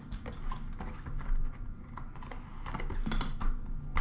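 Light, scattered clicks and taps made by hands at work, at a moderate-low level.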